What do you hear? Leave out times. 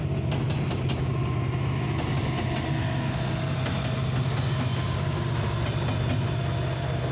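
Loaded coal hopper cars rolling over a steel girder bridge with rapid wheel clicks, under the steady drone of the train's rear diesel locomotive as it passes.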